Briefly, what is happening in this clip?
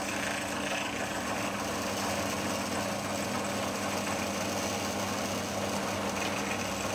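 Mill-drill running, its cutter machining the side of an aluminium workpiece: a loud, steady machine whine made of several held tones.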